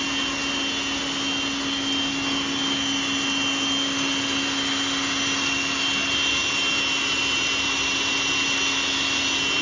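Small electric motor driving a belt-driven perforated trommel drum of a model waste-segregation machine, running steadily with a hum and a high whine over it.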